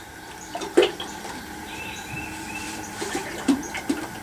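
Canola oil pouring from a plastic gallon jug into a pot, a steady splashing stream.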